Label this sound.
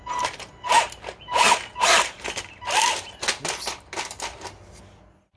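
RC tank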